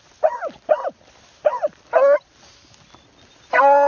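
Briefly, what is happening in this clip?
Hounds baying while running a scent trail: a string of short barks mixed with a few longer, drawn-out bays.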